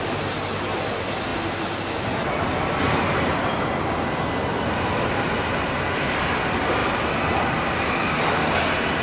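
Steady machinery noise of a car body-assembly line, an even industrial din with faint steady whines. Its character changes about two seconds in, turning slightly louder and less hissy.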